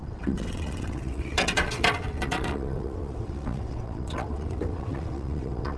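Fishing reel ratcheting: a brief hiss, then a quick run of sharp clicks about one and a half seconds in, with a few single clicks later, over a steady low hum.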